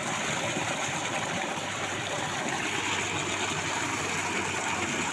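Water gushing from an irrigation pump's outlet pipe into a concrete basin and splashing over its rim, with the steady hum of the pump running underneath.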